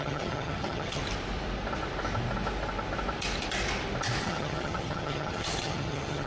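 Video slot machine in play: a steady hum with a faint fast ticking, and several sharp clicks as spins are started and the reels stop.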